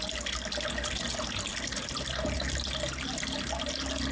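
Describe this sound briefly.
Aquarium water trickling and splashing steadily, with a low hum coming and going underneath.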